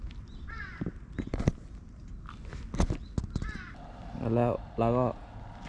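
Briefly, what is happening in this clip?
Harsh bird calls, caw-like, several times over the forest background, with scattered sharp clicks and knocks.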